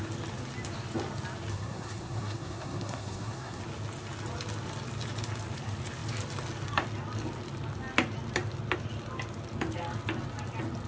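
Diced onion and bacon sizzling softly in a frying pan under a carbonara sauce. From a little past halfway, a metal spoon clicks and scrapes against the pan as the sauce is stirred in.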